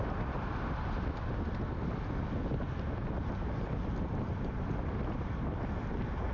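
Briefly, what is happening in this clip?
Steady heavy wind rushing over the microphone of a camera on a road bike riding at speed, with road noise underneath.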